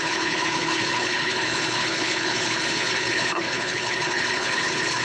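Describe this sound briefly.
Electric drill boring a hole through a plastic gutter corner piece.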